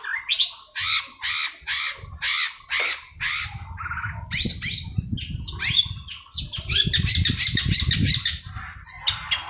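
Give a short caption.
Long-tailed shrike (cendet) calling.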